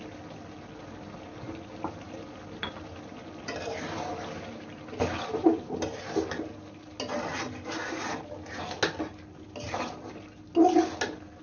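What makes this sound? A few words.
stirring spoon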